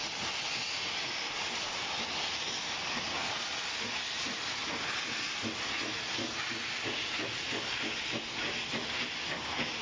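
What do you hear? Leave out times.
Small steam tank engine hissing steam.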